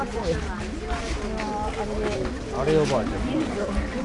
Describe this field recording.
gardens sonority, after the rain, murmur of people